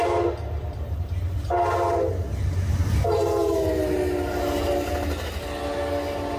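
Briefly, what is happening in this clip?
CTrail passenger train's locomotive horn sounding a series of long and short blasts over the low rumble of the passing train.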